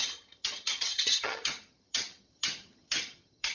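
Hammer blows on a ratchet fitted to a 12 mm ATV brake caliper bolt, knocking the seized bolt loose. About a dozen sharp strikes with a short ring: a quick flurry about half a second in, then roughly two blows a second.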